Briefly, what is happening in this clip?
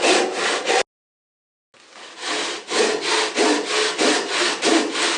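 A homemade Roubo frame saw rip-sawing back and forth through a board clamped upright in a vise, resawing it into a thinner board. The strokes are steady and rhythmic.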